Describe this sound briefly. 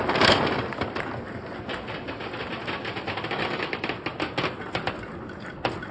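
Many hard balls, colourful balls and clear crystal glass balls, rolling and knocking down a long perforated wooden board, a dense rattling clatter of small knocks.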